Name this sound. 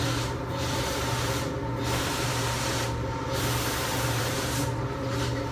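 sponge scrubbing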